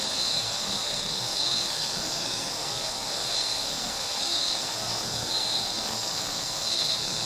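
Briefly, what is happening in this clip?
A steady chorus of insects.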